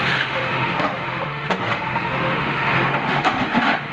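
Diesel engine of a JCB backhoe loader running steadily as its bucket breaks up concrete walls, with sharp knocks and crashes of masonry once about halfway through and several near the end.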